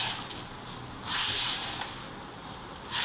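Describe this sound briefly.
Dry raw rice scooped up in a steel tumbler and swept into it by hand off a plastic mat.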